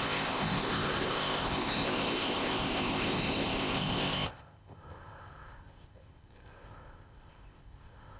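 Cordless drill running flat out with a wire brush scrubbing the metal at the bottom edge of a Land Rover 110 door: a steady loud grinding rush with a thin high whine. It cuts off suddenly about four and a half seconds in, leaving only faint handling sounds.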